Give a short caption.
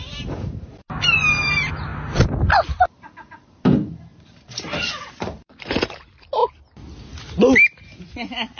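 A string of short animal calls from pets, some sliding in pitch.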